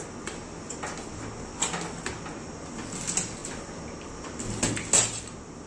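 Watermelon being eaten fast: wet, crunchy bites and slurps of the red flesh, with rind pieces handled on the table, as a string of irregular short smacks and clicks, the loudest just after four and a half seconds in.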